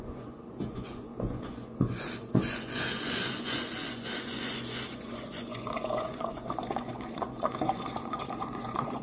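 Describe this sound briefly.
Boiling-hot water poured from a metal pot into a tall glass, splashing and filling, with the pitch of the filling rising steadily as the water level climbs around a car engine thermostat.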